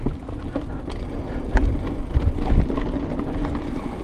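Silverback Stride SX 29 hardtail mountain bike rolling over a rough dirt trail: tyres on the ground with a steady run of small clicks and rattles from the bike, and a louder knock about two seconds in.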